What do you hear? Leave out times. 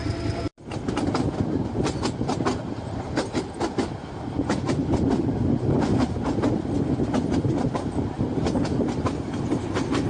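Narrow-gauge diesel train: the locomotive's engine throbs with a fast, even beat.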